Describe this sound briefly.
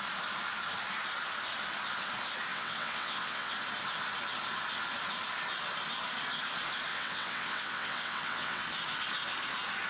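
Märklin model steam train running along the track across the bridge: a steady, even rushing noise from the locomotive and wagons, with no clear rhythm.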